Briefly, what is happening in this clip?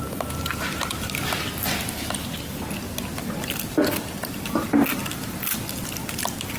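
Long-tailed macaques chewing and picking food off the ground: scattered small clicks and crunches.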